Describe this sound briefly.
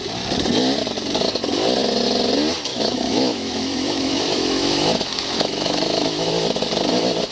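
Enduro dirt bike engines running hard on a steep trail climb, the revs rising and falling over and over with the throttle.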